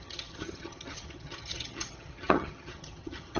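Crisp iceberg lettuce leaves being torn and handled, a run of small crinkling crackles, with a sharper snap about two-thirds in and another near the end.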